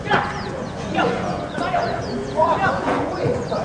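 Football players calling and shouting to each other on the pitch during open play, the calls short, distant and spaced out.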